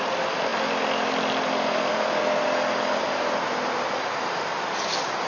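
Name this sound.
insects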